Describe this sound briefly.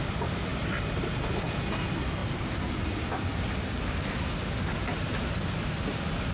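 Steady low rumble and hiss of a Boeing 747-8i's cabin background noise on the ground before departure.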